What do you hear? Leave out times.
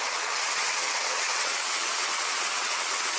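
Running water.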